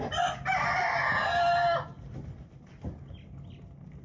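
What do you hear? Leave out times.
A flock of chickens clucking.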